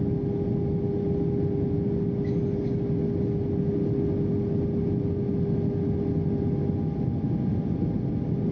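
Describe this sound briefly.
Airliner cabin noise inside an Airbus A320-232 on approach to landing: its IAE V2500 engines and the airflow over the fuselage making a steady, even rush with a constant hum.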